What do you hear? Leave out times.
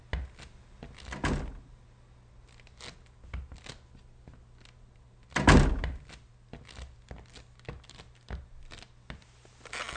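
Scattered light knocks and creaks.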